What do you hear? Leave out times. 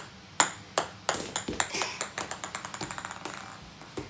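Small plastic ping-pong-type balls bouncing on a hardwood floor.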